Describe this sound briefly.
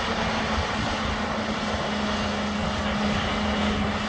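Volvo crawler excavator's diesel engine running steadily under hydraulic load as the machine lifts a loaded bucket from a trench and swings it over to dump.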